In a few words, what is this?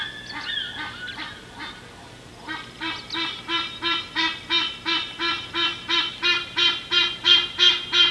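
animal call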